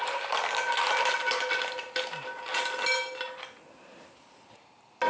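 Cooked short-necked clams poured from a metal pan into a ceramic bowl, the shells clattering and clinking against the pan and bowl, with a ringing tone that lingers for about three seconds. A brief quiet spell, then a sharp clatter of dishes near the end.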